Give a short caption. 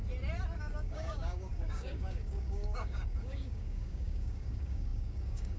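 Steady low rumble of a moving bus, engine and road noise heard from inside the passenger cabin.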